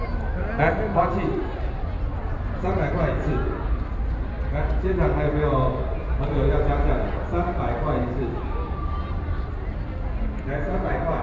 Taipei City Hakka Cultural Park - soundwalk
Yimin Festival, Fair, Binaural recordings, Sony PCM D50 + Soundman OKM II